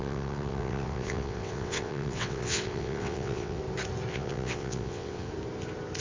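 Steady low engine hum with scattered sharp clicks and taps over it, the loudest about two and a half seconds in.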